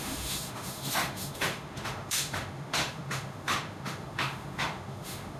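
Sharp clicks and scrapes, about ten of them at irregular intervals with the loudest a little past two seconds in, from hand work on a Fanimation Benito ceiling fan's centre housing during installation.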